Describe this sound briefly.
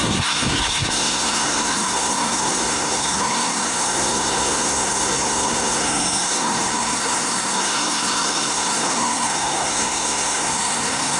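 Cut-off saw running and cutting into concrete, a continuous loud grinding noise.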